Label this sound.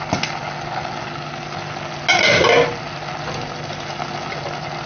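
frying pot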